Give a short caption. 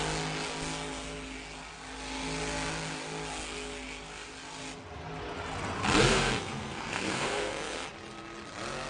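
Monster truck engine revving hard in bursts on a freestyle run, over loud arena noise.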